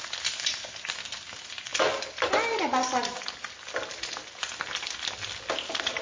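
Egg frying in a little oil in a nonstick frying pan, sizzling with constant rapid crackles and pops. About two seconds in comes one sharp knock, the pan set back down on the gas burner's grate.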